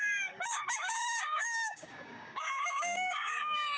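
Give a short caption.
Several gamefowl roosters crowing, long calls following and overlapping one another, loud and close.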